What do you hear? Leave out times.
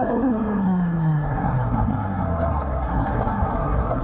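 The 900 hp turbocharged engine of a Mitsubishi Lancer Evolution, heard from inside the cabin, pulling hard at full throttle with two quick upshifts.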